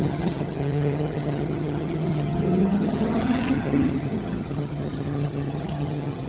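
A motor vehicle accelerating, its engine pitch rising steadily for about three seconds and then fading, over a steady background rumble.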